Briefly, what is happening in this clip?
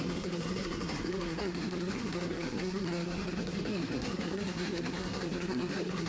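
1928 Lima Shay geared steam locomotive running along narrow-gauge track, heard close up: a loud, steady mechanical drone that holds even throughout.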